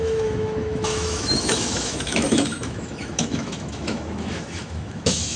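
MAZ-105 articulated city bus at a stop and then under way, heard at the door and inside the cabin: engine and road rumble, a steady tone lasting about a second and a half near the start, and scattered knocks and clatter.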